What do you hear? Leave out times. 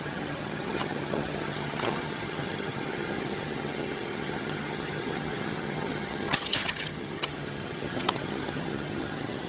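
Unboxing packaging being handled: a cardboard box, plastic sleeve and paper leaflets crinkling and rustling, with scattered light clicks and taps. A few short rustles stand out.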